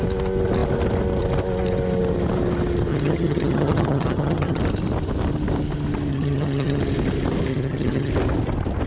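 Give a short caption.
Racing motorcycle engine heard from the bike's onboard camera as it decelerates from high speed to a crawl.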